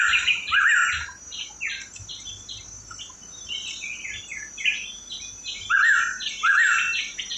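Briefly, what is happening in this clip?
Forest birdsong.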